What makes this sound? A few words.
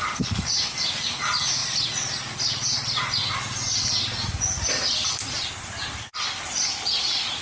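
birds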